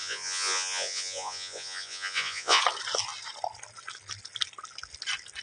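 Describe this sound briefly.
A big aluminium pot of beef curry bubbling as it simmers, with a ladle clinking in it now and then.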